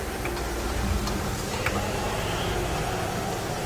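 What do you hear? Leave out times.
Sharp plastic clicks from the downstream O2 sensor's electrical connector being pried and unclipped.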